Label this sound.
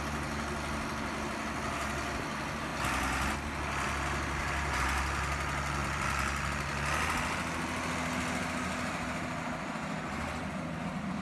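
tractor engine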